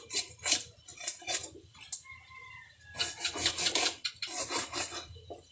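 Large kitchen knife cutting and scraping through a whole grouper on a wooden chopping block, in repeated short strokes, with longer rasping passes about halfway through and again near the end.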